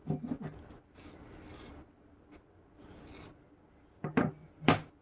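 Wooden frame loom handled and turned over on a wooden tabletop: soft scraping and rubbing of wood on wood, with two sharp knocks about half a second apart near the end as the frame is set down.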